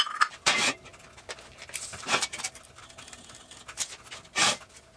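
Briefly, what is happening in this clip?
Irregular clinks, knocks and scrapes of steel workpieces and tools being handled on a steel bench, with a faint steady hum underneath.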